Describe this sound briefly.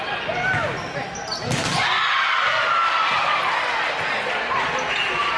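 Volleyball being struck during a rally in an echoing gymnasium: a few sharp slaps of hands on the ball.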